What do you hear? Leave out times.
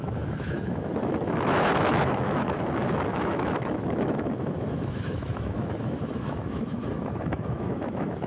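Motorcycle riding along a road: engine running under a steady rush of wind on the microphone.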